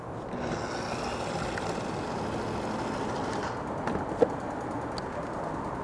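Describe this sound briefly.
Food processor running steadily, blending minced garlic, salt and lemon juice into toum.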